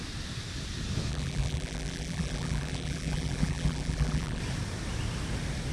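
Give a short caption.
Wind buffeting an open-air camera microphone: a steady low rumbling noise.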